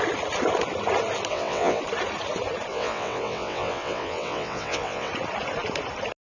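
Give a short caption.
Shallow stream water running over a low ledge, with splashing and scattered knocks from someone wading and handling snails at a plastic bucket.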